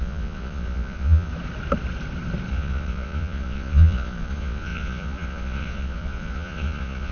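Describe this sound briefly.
A small sailing yacht under way, heeled over with water rushing past the hull and wind buffeting the microphone. Occasional short low thumps.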